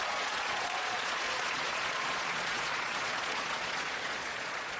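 Audience applauding, a dense steady clapping that eases slightly toward the end.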